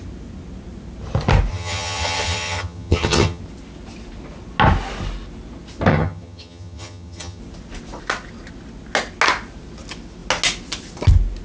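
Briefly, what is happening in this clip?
Kitchen counter handling noises: a string of sharp knocks and clacks as a plastic food container and dishes are handled and set down.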